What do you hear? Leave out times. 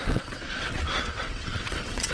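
Mountain bike riding fast down a dirt singletrack: tyres rolling over packed dirt and roots with a steady low rumble, and frequent clicks and rattles from the bike over the bumps.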